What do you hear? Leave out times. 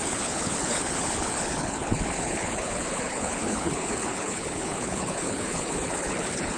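Shallow mountain stream rushing steadily over stones.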